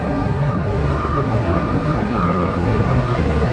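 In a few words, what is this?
reversing alarm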